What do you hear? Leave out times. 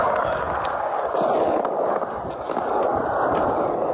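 Skateboard wheels rolling over concrete, swelling and fading in waves as the board carves through the bowl, with a few sharp clacks along the way.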